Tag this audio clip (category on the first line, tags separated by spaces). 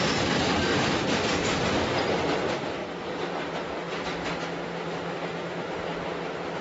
Soundscapes > Urban
nyc train subway still mta